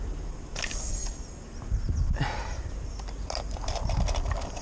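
Handling rustle with two sharp clicks, one about a second in and one about three and a half seconds in, and a brief swish between them. Small ticks and rustling follow near the end.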